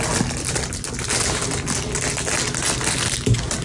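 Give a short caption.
Packaging crinkling and rustling as hands dig through the contents of a cardboard shipping box, a continuous run of small crackles.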